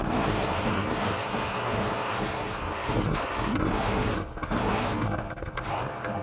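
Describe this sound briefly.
Wind rushing over the microphone of a camera riding on a descending model rocket.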